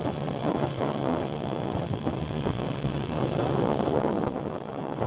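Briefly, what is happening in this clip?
Steady wind rush buffeting the microphone, with the running of a vehicle moving along a paved road.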